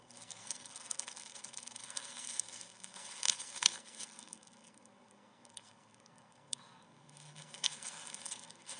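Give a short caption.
Small cup of liquid silicone rubber being mixed with catalyst by hand: a small stick scraping and tapping in the cup, with scattered sharp clicks and rustling.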